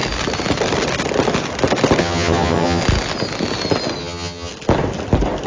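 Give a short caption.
Street fireworks: firecrackers and rockets going off all around in a dense, overlapping crackle, with several sharp loud bangs.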